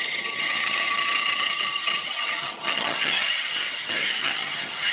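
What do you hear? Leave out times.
Belt-driven metal lathe turning an aluminium disc, the cutting tool peeling metal off the spinning face.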